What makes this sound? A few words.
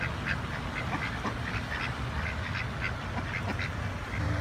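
duck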